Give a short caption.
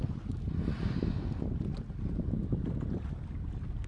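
Wind buffeting the microphone over a boat's motor running low and steady on open water, with about five brief hissing rushes of noise in the first two-thirds.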